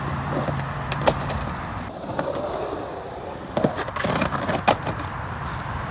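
Skateboard wheels rolling on rough concrete, with sharp clacks of the board and trucks striking the ground right at the start and about a second in. A cluster of knocks and scrapes follows between about three and a half and five seconds in, as the board hits and rides the concrete lip of a small bowl.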